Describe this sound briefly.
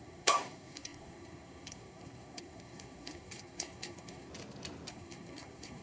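Torque screwdriver tightening small mounting screws into a motor starter's thermal unit: a run of fine, quick ticks from the tool as it turns.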